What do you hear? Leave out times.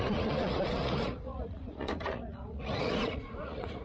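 Radio-controlled scale crawler's electric motor and gears whirring as it crawls slowly up a wooden slatted ramp, its tyres clicking and bumping over the boards.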